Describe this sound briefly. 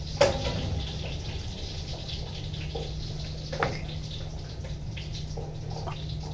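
Cabbage and a kitchen knife handled on a wooden cutting board: a few scattered sharp knocks and rustles over a steady hiss and low hum.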